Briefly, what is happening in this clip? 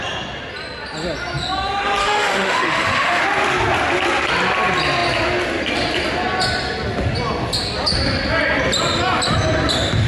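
Basketball bouncing on a hardwood gym floor during play, mixed with the voices of players and spectators, all echoing in a large gymnasium.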